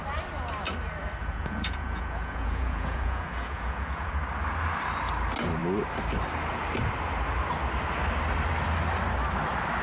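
A few sharp clicks and knocks from an aftermarket lower door and its mounting bracket being handled and bolted onto a Polaris RZR S door frame, the loudest about five and a half seconds in.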